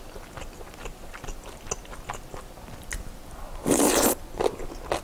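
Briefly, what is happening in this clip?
A person eating up close: continual chewing and crunching of kimchi and noodles, broken by several louder slurps of spicy noodle soup.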